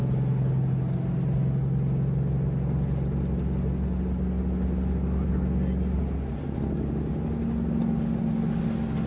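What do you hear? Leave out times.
Motor vehicle engine running with a steady low drone.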